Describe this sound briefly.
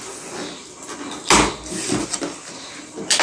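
A cardboard carton being unpacked: scissors slitting the packing tape, the flaps pulled open and the plastic-wrapped parts handled inside, with repeated sharp knocks and thuds of cardboard.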